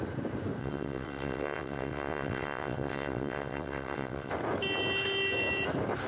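Wind buffeting the microphone on a moving motorcycle, over the bike's running engine. About five seconds in, a steady tone sounds for about a second.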